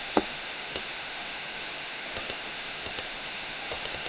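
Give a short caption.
Scattered computer mouse clicks and keyboard key presses, a dozen or so sharp clicks at uneven intervals, over a steady faint hiss from the microphone.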